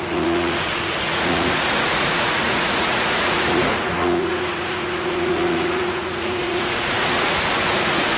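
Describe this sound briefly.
RC model P-51's motor and propeller in flight, heard from the onboard camera.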